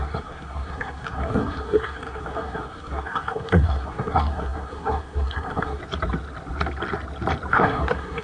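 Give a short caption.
Water splashing and lapping around a sea kayak under way, with irregular short splashes and knocks from the paddle strokes.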